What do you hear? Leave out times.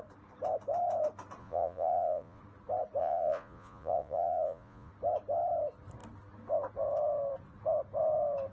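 Caged spotted dove cooing.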